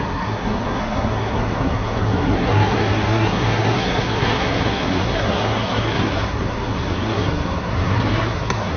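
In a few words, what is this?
engine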